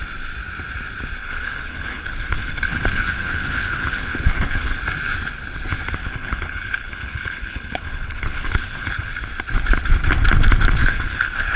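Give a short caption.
Mountain bike descending a dirt trail at speed: wind rushing over the camera microphone and tyres rolling on dirt.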